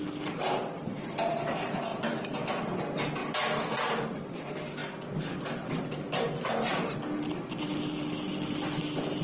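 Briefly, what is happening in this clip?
Metalworking sounds: repeated hammer knocks on steel, irregular and dense through most of the stretch. A steady machine hum starts and stops several times.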